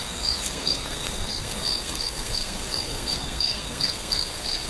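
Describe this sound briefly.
Crickets chirping at night.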